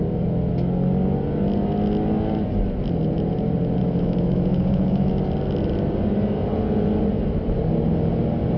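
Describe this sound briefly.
Porsche 968's 3.0-litre four-cylinder engine heard from inside the cabin.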